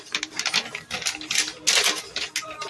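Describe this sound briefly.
Sheets of paper rustling and crinkling as they are handled and laid over a spray-painted poster to cover it. Scattered light taps run through.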